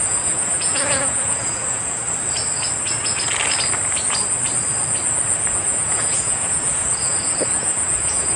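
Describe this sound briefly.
Steady high-pitched chorus of forest insects.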